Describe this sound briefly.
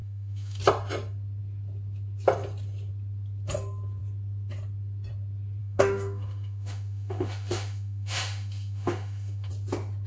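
Kitchen knife chopping green pepper and courgette on a wooden chopping board.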